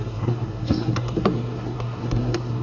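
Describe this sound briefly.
Light splashing and clicking as a puppy moves about in a few inches of water in a plastic wading pool, mouthing at its rim, with scattered short clicks and splashes.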